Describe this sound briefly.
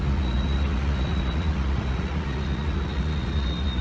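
Outdoor street ambience: a steady low rumble of road traffic.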